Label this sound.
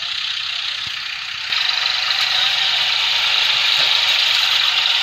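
tractor engine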